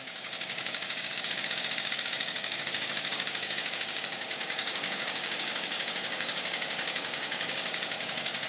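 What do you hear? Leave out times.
Working model American LaFrance fire engine's small reciprocating engine running fast and steady, a rapid mechanical chatter over a bright hiss.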